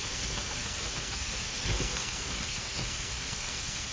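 Sliced eggplant and chayote sizzling in a hot wok: a steady hiss, with a couple of light clicks near the end.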